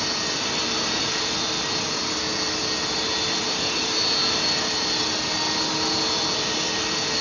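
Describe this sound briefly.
E-sky Belt CP electric radio-controlled helicopter hovering: a steady whine of the electric motor and gears over the whoosh of the spinning rotor blades, holding an even pitch and level throughout.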